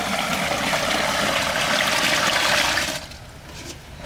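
Liquid pouring in a steady stream from a tilted metal pail, stopping about three seconds in.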